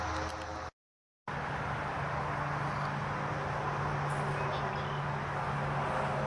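Twin DLE 35 two-stroke gasoline engines of a giant-scale C-47 radio-control model droning steadily in flight overhead. The sound drops out for about half a second about half a second in, then resumes at a steadier, higher pitch.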